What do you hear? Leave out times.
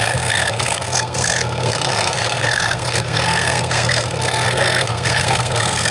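Scroll saw running steadily, its fine blade cutting through a double-stacked wooden blank.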